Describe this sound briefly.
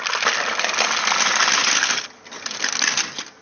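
Plastic toy train engine and cars rattling and scraping as they are pushed by hand along the floor. It comes in two long stretches.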